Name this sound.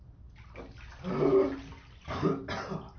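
cough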